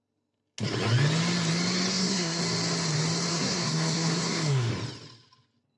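Electric mixer grinder (blender) switched on about half a second in, running steadily at speed for about four seconds while churning cream into butter, then switched off and spinning down.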